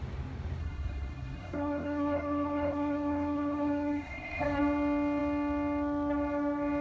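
A low rumble, then about two seconds in several boat horns start sounding together in long steady blasts, greeting the arriving trimaran; the lowest-pitched horn breaks off briefly about four seconds in and sounds again.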